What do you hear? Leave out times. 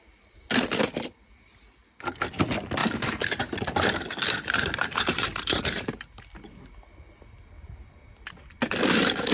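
Small toy trains clattering and clinking against each other as a hand rummages through a plastic tub full of them, in several rattling bursts with short pauses between.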